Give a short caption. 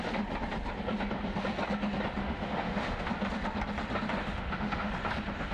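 BR Standard Class 4 2-6-4 tank locomotive running past with a train of coaches, steam and rolling noise steady, the coach wheels clicking over the rail joints.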